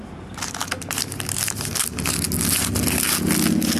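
A foil 2010 Panini Classics football card pack wrapper being torn open and crinkled, a dense run of sharp crackles and rustles. About halfway through, a low steady drone comes in underneath.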